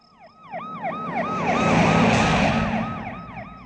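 A siren sounding a fast, repeating falling yelp, about four cycles a second, while a vehicle passes: its noise swells to a peak about two seconds in and then fades away.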